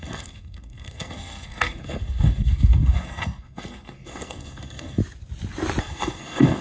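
Plastic wrapping and cardboard packing rustling and crinkling as parts are handled in and out of a box, with two sharp clicks, the first about two seconds in and the second, loudest, past the middle.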